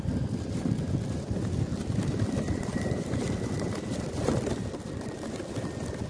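Wind buffeting the microphone of a mobile phone hanging from a flying kite: an uneven, steady low rumble.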